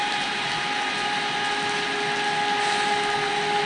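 Horn of an approaching express train's locomotive, held as one long steady note that slowly grows louder over a low rumble.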